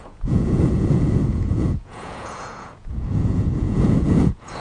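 A person's breathing blowing onto a close microphone: two long exhales heard as low rumbles of about a second and a half each, with a softer, hissier inhale between.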